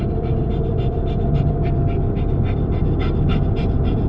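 A dog panting quickly, about four breaths a second, over the low rumble of the car on the road.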